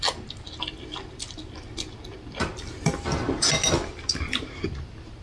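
A person chewing a mouthful of ramen noodles: faint, scattered small mouth clicks, a little louder for a moment about three and a half seconds in.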